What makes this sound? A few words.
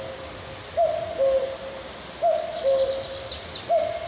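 cuckoo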